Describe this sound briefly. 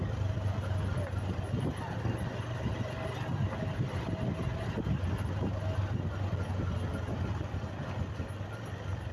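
Engines and tyre noise of police vehicles moving in a convoy, a steady low hum, with indistinct voices mixed in.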